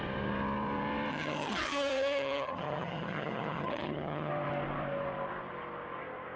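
Novitec-exhausted Ferrari 812 Superfast's 6.5-litre V12 running hard on the approach, with a sharp drop in pitch and a brief crack about two seconds in and another drop about four seconds in at the gear changes, then a steady, slowly falling note.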